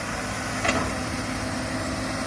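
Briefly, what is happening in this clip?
Komatsu hydraulic excavator's diesel engine running steadily under digging work, with a few sharp knocks as the bucket and boom work the soil.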